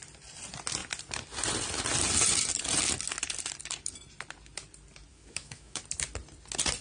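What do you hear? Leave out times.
Plastic crisp packet being handled and torn open.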